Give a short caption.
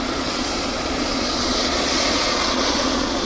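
Eurocopter EC135 P-2 helicopter's twin turboshaft engines and rotor running on the ground while it spools up for takeoff.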